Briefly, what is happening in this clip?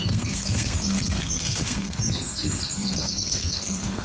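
Hoofbeats of a two-month-old paint horse foal galloping and bucking on grass pasture.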